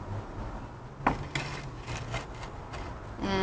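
A glass bottle set down on a wooden shelf: one light knock about a second in, followed by a few fainter ticks, over a low steady hum.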